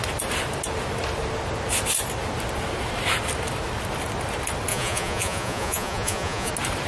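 Metal folding grill grate being folded up by hand into a cylinder: scattered light metallic clicks and clinks as its bars and rails knock together, the loudest about two seconds in.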